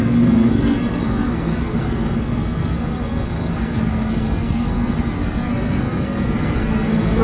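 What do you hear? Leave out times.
Steady low rumble with a faint hum: continuous background noise.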